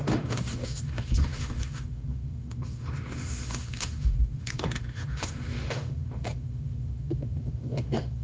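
Trading-card pack wrapper being torn open and the cards handled: faint scattered crinkles and clicks, the sharpest about a second in, over a steady low hum.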